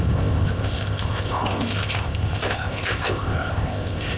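Food-stall cooking sounds: a steady hiss over a low hum, with several sharp clinks and scrapes of utensils.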